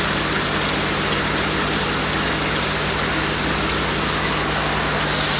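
Steady hum of aquarium pumps with the wash of running water in the saltwater holding tanks.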